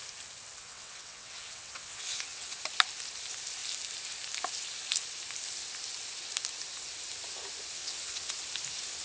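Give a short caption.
Potatoes, onion and meat frying in a skillet.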